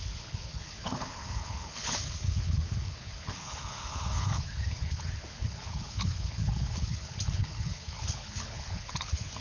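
A baby macaque gives two short cries, one about half a second in and a longer wavering one about three and a half seconds in, over a steady low rumble. Scattered light clicks run through.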